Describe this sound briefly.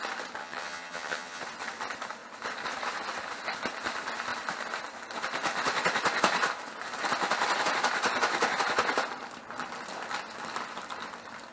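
Zip-top plastic bag crinkling and rustling as chicken pieces are shaken and squeezed in batter inside it, in surges that rise and fall.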